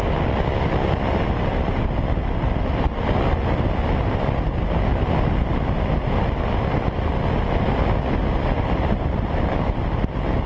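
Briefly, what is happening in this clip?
Steady in-flight drone in the open seat of a Bautek Skycruiser ultralight trike: its Briggs & Stratton Vanguard engine and propeller running evenly, mixed with loud rushing wind.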